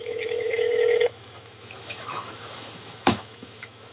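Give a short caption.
Telephone ringback tone heard through a phone's speaker.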